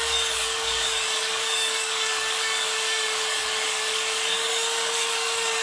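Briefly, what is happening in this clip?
Electric die grinder running with a steady high whine, its half-inch coarse Saburrtooth flame burr rasping continuously into wood as it carves.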